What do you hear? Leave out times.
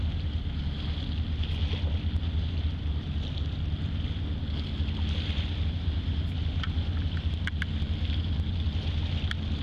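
Fishing boat's inboard diesel engine running at steady cruising speed, a deep continuous throb, with the hiss of its bow wave and wake over it.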